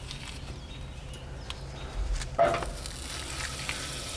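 A pat of butter dropped into a skillet on a camp stove, landing with one sharp clunk about two and a half seconds in. A low steady hum runs under it.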